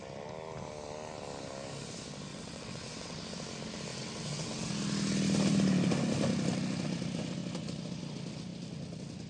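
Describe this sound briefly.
Radio-controlled scale warbird model's engine running in flight and on a landing approach, its pitch rising and falling with throttle and passes.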